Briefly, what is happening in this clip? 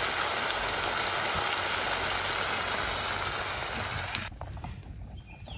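Chicken and tomato stew bubbling steadily in a cast-iron pot over a wood fire, with the fire crackling.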